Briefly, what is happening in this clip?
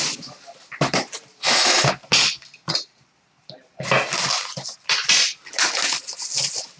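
Hockey card pack wrappers being torn open and crinkled, and cards handled, as many short, sharp rustles with brief pauses between them.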